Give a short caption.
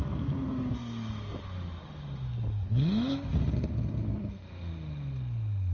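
Porsche Panamera 4 E-Hybrid's twin-turbo V6 through an ARMYTRIX cat-back valvetronic exhaust, revved in five quick blips: three close together.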